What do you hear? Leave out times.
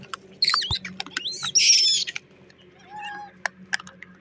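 Scattered short chirping calls and a few sharp clicks.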